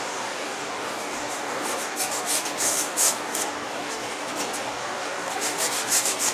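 Sponge foam being cut and trimmed by hand: two runs of short scratchy strokes, one about one and a half seconds in and another near the end, over a steady hiss.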